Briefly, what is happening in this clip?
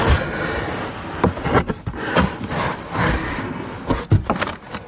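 Cardboard box flaps being pushed and scraped from inside the box, with rustling and irregular sharp knocks and thumps against the cardboard as the flaps refuse to close all the way.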